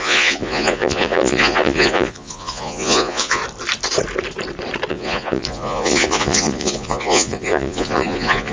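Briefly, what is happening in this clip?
Close-miked eating.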